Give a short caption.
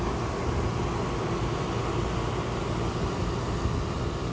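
City street ambience: a steady rumble of traffic with an even hiss of background noise.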